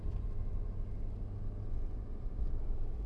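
Inside the cab of a 2017 Ford F-250 with the 6.7-litre Power Stroke V8 turbo-diesel, driving on a snow-covered road: a steady low rumble of engine and tyres.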